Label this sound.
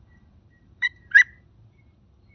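bulbul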